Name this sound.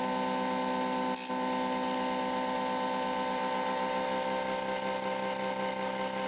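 electric motor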